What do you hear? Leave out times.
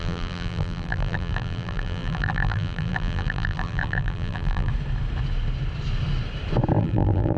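Speedboat running at speed over open sea.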